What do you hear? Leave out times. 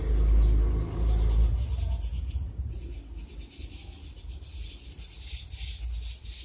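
Black plastic model-kit runners being handled, with scattered light plastic clicks and rattles.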